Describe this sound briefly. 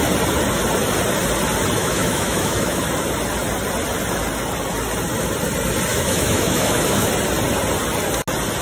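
Small waves breaking and washing up a sandy beach.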